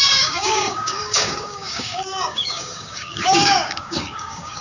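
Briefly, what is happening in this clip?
Goats bleating.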